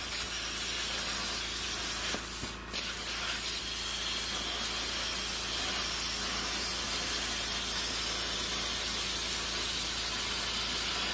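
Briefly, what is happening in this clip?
CNC plasma cutter torch cutting through a metal disc, a steady harsh hiss of the arc and air jet.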